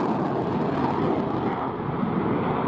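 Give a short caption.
Sukhoi Su-27 fighter's twin AL-31F turbofan jet engines in a display flight.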